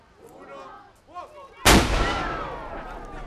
Rome, Janiculum - cannon fire at Gianicolo hill
A cannon is fired daily at Janiculum hill. The tradition started in 1947. Back then the cannon gave the sign to the surrounding belltowers to start ringing at midday. The cannon is fired exactly at noon and the command to fire it is sent via cell phone form one of the Italian atomic clocks. attention - the shot comes about 2:44 and it's really loud compared to the rest of the recording.